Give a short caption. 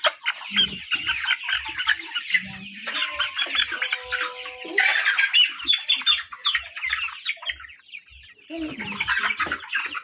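Chickens clucking and squawking in long, rapid stretches with a few short pauses, as hens are held and handled for a fowl typhoid vaccine injection.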